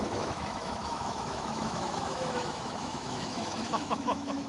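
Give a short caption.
Electric go-kart driven by a Motenergy ME1004 motor, running at speed. Its whine rises and falls in pitch as it speeds up and slows down, over road and wind noise.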